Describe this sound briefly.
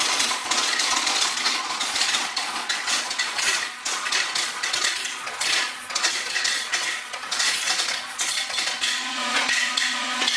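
Small plastic balls clattering down a plastic water marble-run slide, many quick clicks and rattles over water pouring and splashing into the basin.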